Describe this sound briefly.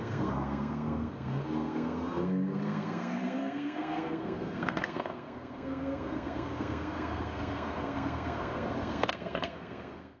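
Ferrari 488 Spider's twin-turbo V8 and Lamborghini Aventador S's V12 accelerating past one after the other, the engine notes rising in pitch as they pull away.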